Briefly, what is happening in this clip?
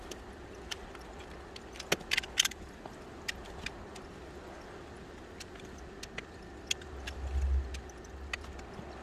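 Scattered sharp clicks of a caulking gun's trigger and rod as adhesive beads are run along wooden floor joists, over a steady low hum.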